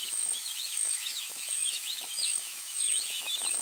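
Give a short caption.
Savanna bush ambience.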